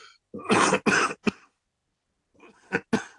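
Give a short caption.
A man coughing.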